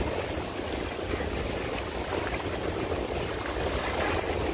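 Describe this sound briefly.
Steady outdoor night ambience: a continuous even wash like running water, with a low rumble underneath and no distinct events.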